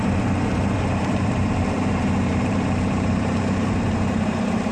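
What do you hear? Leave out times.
Ford 7.3 L Powerstroke turbo-diesel V8, fitted with Stage 1 injectors and a mild tune, heard from inside the cab while towing a trailer of about 7,000 pounds.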